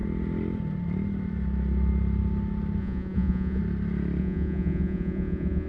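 A vehicle's engine running steadily on the move, its note dipping briefly about half a second in before settling again.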